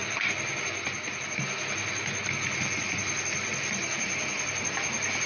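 Hand patting and smoothing rolled wheat-flour dough on a wooden board, with a few light knocks near the start. Over it runs a steady high-pitched whine with a faint even pulse.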